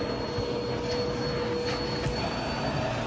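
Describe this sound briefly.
Vacuum cleaner running steadily with a wavering whine, its nozzle scratching and rubbing over a microfibre sofa cushion.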